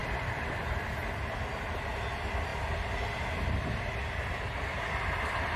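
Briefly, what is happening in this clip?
Long stainless-steel passenger train's carriages rolling past on the rails, a steady rumble of wheels on track that holds at an even level throughout.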